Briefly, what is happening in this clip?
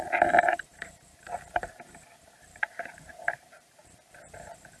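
Irregular clicking and scraping, heard underwater, as Dungeness crabs clamber over each other and the bait container.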